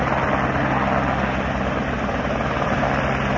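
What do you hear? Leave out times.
Helicopter hovering low with its rotor and turbine running steadily while its underslung firefighting water bucket is filled and lifted.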